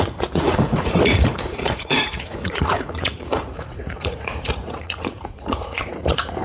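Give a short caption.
Close-up chewing and crunching of fried Korean street-food snacks (twigim), with irregular crisp crunches and bites.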